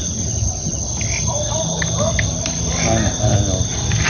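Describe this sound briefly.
Steady night chorus of crickets and other insects, a thin high trilling with no pause.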